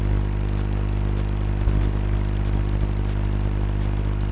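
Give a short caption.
Small racing quadcopter's brushless motors (Scorpion 2204 2300KV) and props.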